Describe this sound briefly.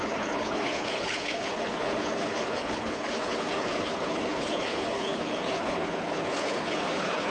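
WAP-7 electric locomotive hauling LHB passenger coaches, approaching round a curve with a steady running noise that holds level throughout.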